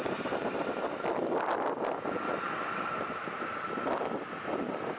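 Airbus A330-300's Pratt & Whitney PW4000 turbofans on the landing rollout just after touchdown: a loud rushing jet noise with a steady high whine, swelling and easing in waves.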